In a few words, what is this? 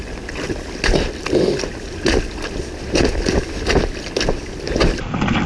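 footsteps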